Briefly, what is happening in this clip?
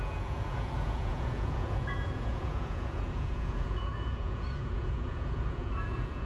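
Steady road noise inside a moving car: a continuous low rumble of tyres and engine, with short faint tones now and then over it.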